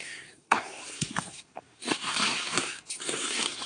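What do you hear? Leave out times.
Fabric bag and its contents rustling and crinkling in irregular bursts as it is rummaged through close to the microphone.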